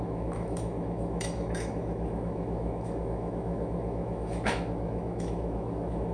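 A few short, faint clicks and taps from eating a meal by hand at a table, the loudest about four and a half seconds in, over a steady low hum.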